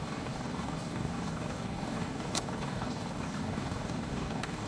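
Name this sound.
boat engine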